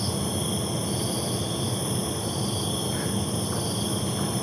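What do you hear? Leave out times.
Night insects shrilling in a steady chorus at several high pitches.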